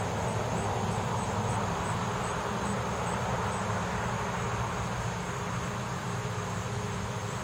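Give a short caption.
Neighbourhood road traffic: a steady low hum.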